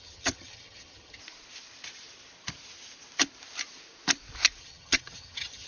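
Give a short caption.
A long-handled digging tool's narrow blade jabbing into dry, clumpy soil while a hole is dug.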